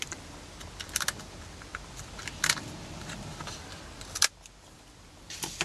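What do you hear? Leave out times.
Scissors snipping and trimming the stiff edge of a dried book-paper and PVA glue shell: scattered sharp snips and clicks.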